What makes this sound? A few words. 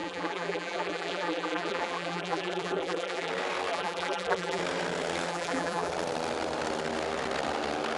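motorcycle engine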